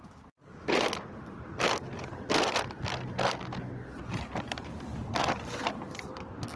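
Footsteps crunching on loose gravel and broken stone, a short crunch with each step, roughly one step a second, starting about half a second in.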